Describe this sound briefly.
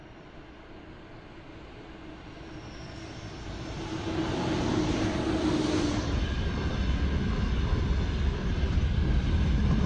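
Freight train hauled by a VR Sr2 electric locomotive passing below.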